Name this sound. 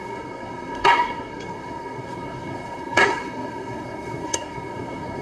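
cake tin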